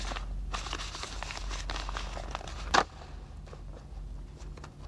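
Rustling and small clicking handling or movement noises, with one sharp knock a little past the middle, then a few scattered light clicks over a low hum.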